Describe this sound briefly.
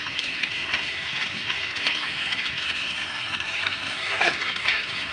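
Stick (SMAW) welding arc burning steadily: a continuous frying crackle from the electrode as it lays the last capping pass on a horizontal (2G) pipe joint.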